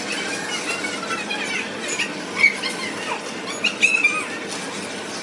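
Busy restaurant room noise: a steady murmur with scattered high squeaky sounds and a few sharp clinks of tableware, the loudest about two and a half seconds and four seconds in.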